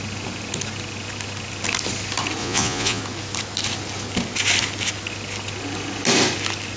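Small sharp plastic clicks and snaps as a Huawei Y550 smartphone's frame is pried apart from its screen assembly with a small metal tool, the frame's clips releasing one by one. The loudest is a longer crackling snap about five and a half seconds in.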